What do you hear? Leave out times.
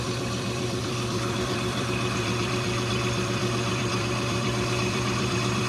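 2012 LG top-load washing machine spinning up, with the drum still climbing toward full spin speed: a steady hum and rushing air, with a motor whine that rises slowly in pitch throughout.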